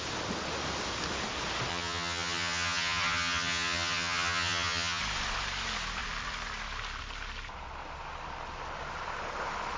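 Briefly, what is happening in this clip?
Off-road 4x4 engine running and revving, its pitch rising and falling, under a heavy rushing noise.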